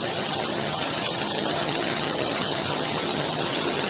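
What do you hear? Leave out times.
Steady rushing hiss of heavy rain mixed with a mountain river.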